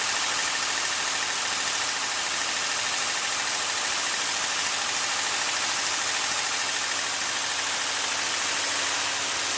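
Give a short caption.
IPACK YR 700 can body welding machine running steadily.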